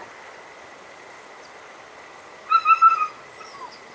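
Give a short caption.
Short bird calls over faint outdoor background.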